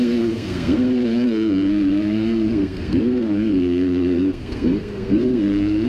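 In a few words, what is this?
motorcycle engine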